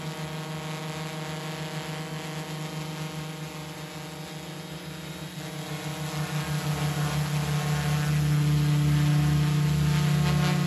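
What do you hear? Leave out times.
Electric motors and propellers of a TBS Discovery quadcopter running steadily while it hovers low, a constant pitched hum.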